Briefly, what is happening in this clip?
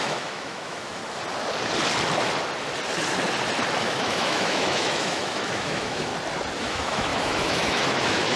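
Small sea waves washing onto a sandy shore, with wind rumbling on the microphone.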